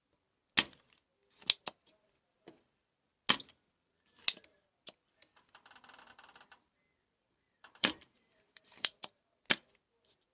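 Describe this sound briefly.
Irregular sharp clicks and taps from desoldering work, a soldering iron tip knocking against the solder joints and pins of a circuit board. The taps come in small clusters.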